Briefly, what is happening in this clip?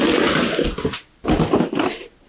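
Hands building with LEGO Technic pieces.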